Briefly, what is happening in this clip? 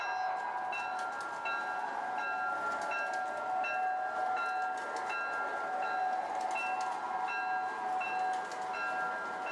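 MTH Standard Gauge tinplate passenger train rolling past on three-rail track.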